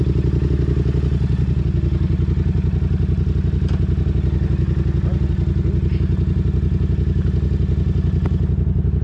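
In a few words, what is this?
motorcycle exhaust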